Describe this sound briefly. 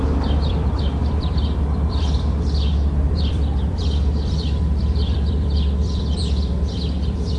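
Small birds chirping rapidly and over and over.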